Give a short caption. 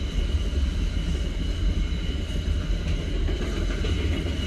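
Container freight train's wagons rolling past in a steady low rumble, with faint high steady tones above it. Heard from inside a vehicle's cabin through the windscreen.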